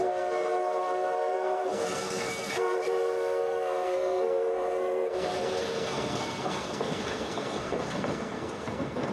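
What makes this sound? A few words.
steam train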